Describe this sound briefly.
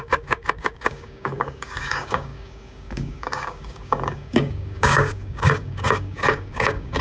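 A metal vegetable peeler scrapes down a carrot in irregular strokes.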